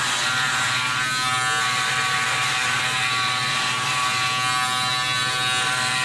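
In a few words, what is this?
tattoo machine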